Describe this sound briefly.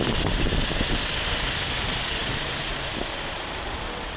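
Wind buffeting the camera microphone, a steady rumbling hiss with a few stronger gusts.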